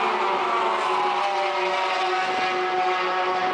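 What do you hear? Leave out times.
Engines of a pack of pickup racing trucks running at speed on an oval. Several engine notes overlap and slowly fall in pitch as the trucks pass.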